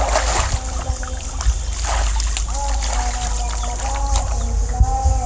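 Shallow water sloshing and splashing around a man's legs as he wades with a dripping cast net, over a low wind rumble on the microphone. Faint drawn-out pitched calls sound in the background from about halfway through, and there is a single thump near the end.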